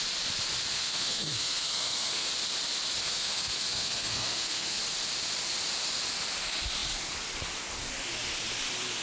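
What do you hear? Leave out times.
Waterfall: water cascading in several streams down tiered rock ledges, a steady rushing hiss of falling and splashing water.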